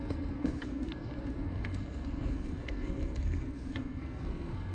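Bicycle rolling along a bumpy dirt footpath: a steady low rumble and hum from the tyres and wind, with frequent small clicks and rattles as the bike jolts over the ground.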